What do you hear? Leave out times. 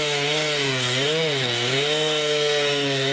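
Two-stroke Stihl chainsaw running at full throttle through a thick trembesi (rain tree) log, its engine pitch wavering as the chain bites into the wood.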